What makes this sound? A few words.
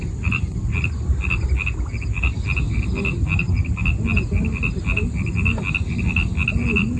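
frog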